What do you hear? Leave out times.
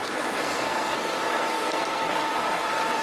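Dense, continuous crackling and snapping of a burning building over a steady hissing noise, with a constant machine whine underneath.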